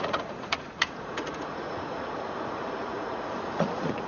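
A tractor running steadily, with a few light clicks in the first second or so and two small knocks near the end, as a boot comes down on the tractor's metal step.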